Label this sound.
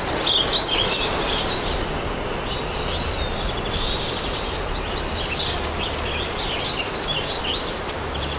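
forest ambience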